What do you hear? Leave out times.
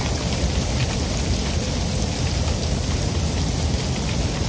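Freezing rain falling steadily: an even hiss with many small ticks of drops striking hard surfaces.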